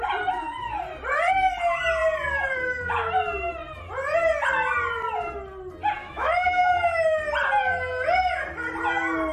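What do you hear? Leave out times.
A yellow Labrador and a brown poodle howling together with a man howling along.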